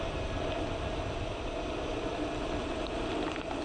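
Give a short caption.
Gravel bike rolling steadily along a lane and gravel track: tyre rumble and wind noise on the handlebar-mounted camera, with a steady hum throughout and a few faint ticks.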